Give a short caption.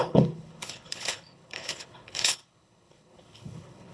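A wooden toothpick being cut shorter: sharp cracking and crunching clicks.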